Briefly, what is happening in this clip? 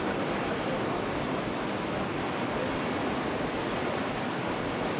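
Loud, steady rushing noise of wind and water from a ferry under way, with nothing standing out from it.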